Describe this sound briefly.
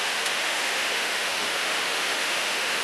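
Steady rushing of a fast river running over rocky rapids.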